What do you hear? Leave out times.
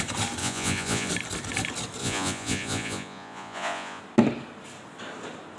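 Carrot being grated on a round stainless-steel hand grater.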